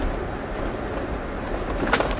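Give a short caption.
Steady road noise inside a Tesla's cabin as it drives slowly on a snow-covered street, mostly tyres on packed snow.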